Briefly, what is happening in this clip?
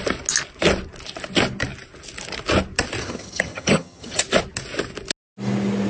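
Hands pressing and poking glossy slime, giving a run of small sticky clicks and pops.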